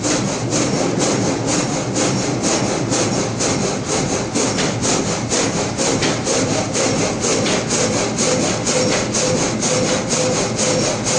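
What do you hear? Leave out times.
Multi-blade frame saw (gang saw) in a traditional sawmill.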